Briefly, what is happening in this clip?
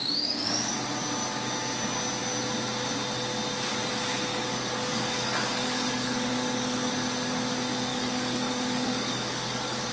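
CNC milling machine spindle winding down with a falling whine.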